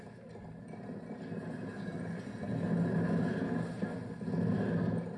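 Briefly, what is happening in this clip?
Layered cassette tape loops playing on four Walkman-style portable cassette players, mixed through a small mixer.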